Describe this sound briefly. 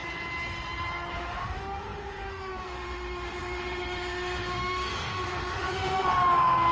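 HobbyKing Aquaholic V2 RC speedboat's electric motor and propeller running at speed.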